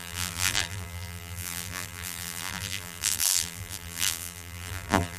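Kawasaki full-finger motorcycle gloves being handled and pulled off: scattered rustling and scuffing of the gloves, with one loud short rasp a little past halfway and a soft knock near the end, over a faint steady low hum.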